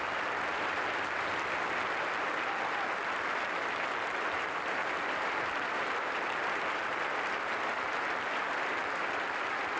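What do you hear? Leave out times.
An audience applauding steadily, a dense clapping with no break.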